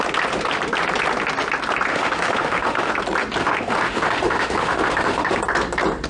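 Audience applauding: many people clapping their hands in a dense, irregular patter that thins out near the end.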